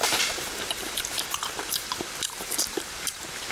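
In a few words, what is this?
chewing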